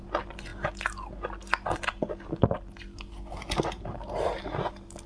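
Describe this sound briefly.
Close-miked crunching and chewing of soft shaved ice coated in powder, with a metal spoon scraping and clinking against the bowl between bites.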